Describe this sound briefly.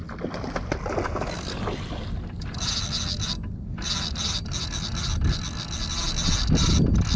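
Wind buffeting an action camera's microphone over water lapping on shoreline rocks, with a spinning reel being cranked to retrieve line.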